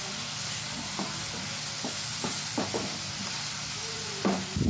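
Chopped onion, tomato, garlic and green chillies sizzling in oil in a non-stick kadai, with a wooden spatula scraping and knocking against the pan every second or so as the mixture is stirred. A louder clatter comes near the end.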